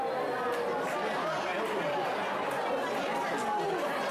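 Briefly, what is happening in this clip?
Indistinct chatter of many voices talking over one another at a steady level, with no single voice standing out.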